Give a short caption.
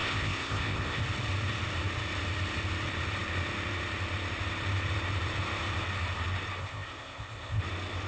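Go-kart engine running steadily through a lap, heard through an onboard camera as a low drone under a constant hiss, with no clear revving up or down.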